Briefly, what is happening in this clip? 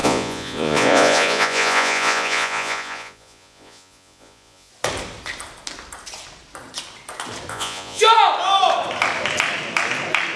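Spectators in a sports hall clapping and cheering in three bursts between table tennis points, with one loud shout in the long middle burst. In the quieter gaps, the table tennis ball clicks sharply off bats and table.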